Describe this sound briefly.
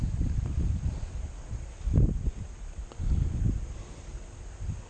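Wind buffeting the microphone: a low, uneven rumble that swells and drops in gusts.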